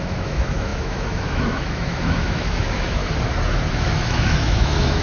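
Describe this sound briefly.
Busy urban ambience.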